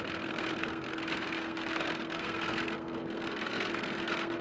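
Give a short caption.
Ikarus 280 articulated bus driving at steady speed, heard from inside the cabin.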